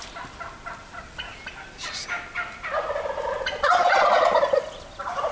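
Wild turkey gobbler gobbling: a loud rattling gobble about three seconds in, then a shorter, softer one right after, with a few brief calls before them.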